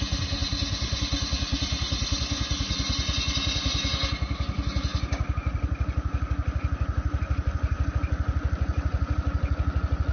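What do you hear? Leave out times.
Half-scale Case steam traction engine running steadily with rapid, even exhaust beats while it drives a flat belt to a saw.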